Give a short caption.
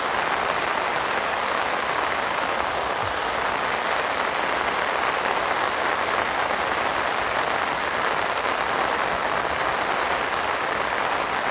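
Heavy rain pouring down steadily: a dense, even hiss of raindrops with no letup.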